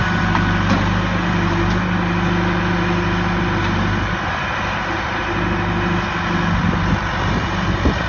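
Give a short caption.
John Deere 410G loader backhoe's diesel engine running steadily while the hydraulics work the loader and stabilizer.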